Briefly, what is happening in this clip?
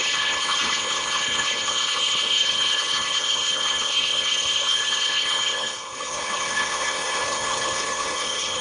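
Powerfun 50mm 4300kv electric ducted fan in a Skyangel Screamer foam jet, run up gently on a 4S LiPo: a steady high whine.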